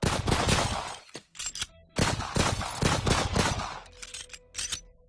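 Rapid gunfire that starts suddenly and loudly, in dense bursts of shots, thinning to a few scattered single shots over the last two seconds.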